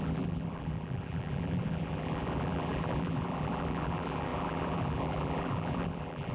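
Strong gusty wind buffeting the camera microphone, a loud, steady low rumble that swells and eases.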